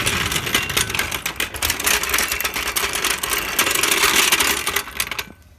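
Steel 3-ton floor jack rolled across block paving, its wheels and handle rattling in a fast, continuous clatter. The rattle stops about five and a half seconds in, then comes back briefly just before the end.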